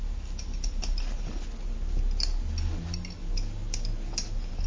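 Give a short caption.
Wooden Honiton lace bobbins clicking against each other as they are handled on the lace pillow.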